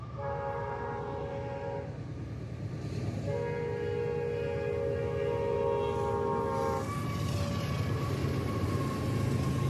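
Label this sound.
freight train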